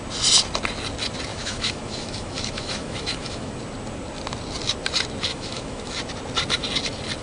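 American Standard heat pump outdoor unit running in heat mode, its fan giving a faint steady hum. Over it come clusters of short scratchy crackles: about half a second in, again around five seconds and around seven seconds.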